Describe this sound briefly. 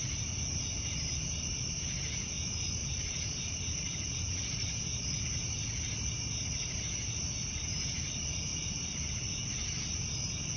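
Insects chirping steadily in a continuous high trill with a faint regular pulsing, over a low steady rumble.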